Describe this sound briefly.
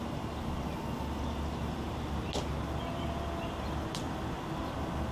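Aerial man lift's boom moving under its control panel: a low steady hum.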